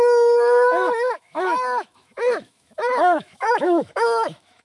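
Hound baying at a fox hole: one long, held bawl of a little over a second, then a string of short barks that rise and fall in pitch.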